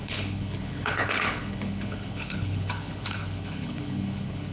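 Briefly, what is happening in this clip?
Metal carburetor body with brass floats being picked up and turned by hand, its parts clinking and knocking against each other and the table in a handful of separate clicks, over a steady low hum.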